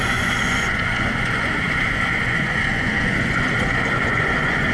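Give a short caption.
Steady underwater noise picked up by a dive camera in its housing.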